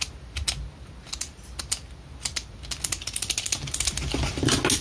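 Pentel Calme ballpoint pen being clicked: its quiet knock mechanism gives soft clicks in pairs, press and release, about every half second, then clicks much faster and louder from about three seconds in. The knock is built to be quiet, with knock noise cut by 66% against conventional pens.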